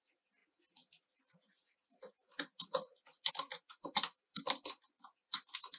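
Typing on a computer keyboard. A couple of keystrokes come about a second in, then a quick run of keystrokes from the middle to the end.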